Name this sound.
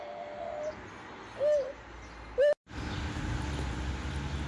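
bird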